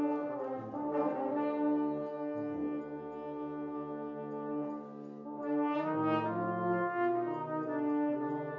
Mellbecks, Kirkby Stephen, UK - Band Practice
Kirkby Stephen Brass Band plays The Concierto de Aranjuez by Joaquín Rodrigo. This rehearsal wasn't the full band but has a lovely cornet solo.